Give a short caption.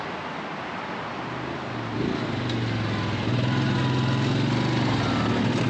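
Yamaha Grizzly 700 ATV's single-cylinder engine running while riding, a steady engine note.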